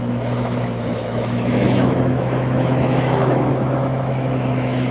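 Motorbike engine running at a steady cruising speed, an even low drone, with rushing wind noise on the camera microphone swelling every second or so.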